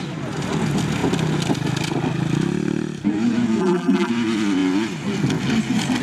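Enduro motorcycle engine revving hard on a dirt track, its pitch rising and falling with the throttle.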